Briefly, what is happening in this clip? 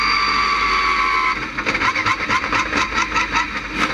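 LS6 V8 engine of a GTA stock car, heard from inside the stripped cockpit.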